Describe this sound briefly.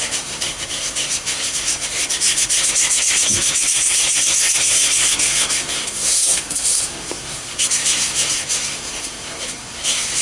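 Alcohol marker tip rubbing over cardstock as a flower is coloured in small circular strokes: a faint scratchy hiss that stops and starts with the strokes, with a couple of brief taps.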